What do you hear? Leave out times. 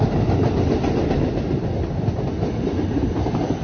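R44 subway train pulling out of the station: a motor whine rising in pitch as it starts off.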